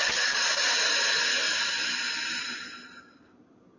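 A woman's long exhale through pursed lips, a breathy hiss that starts sharply and fades out over about three seconds: the slow out-breath of a paced breathing exercise, blown out like blowing out birthday candles.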